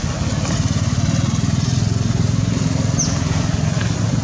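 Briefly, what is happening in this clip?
A motor engine running steadily, a low rumble with rapid pulsing.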